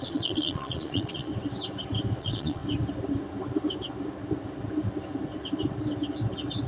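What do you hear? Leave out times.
Small birds chirping in quick, short notes, with a couple of higher calls mixed in, over a steady low background rumble.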